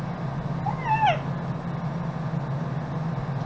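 A young child's short, high meow-like squeal about a second in, rising and then falling in pitch, over a steady low hum.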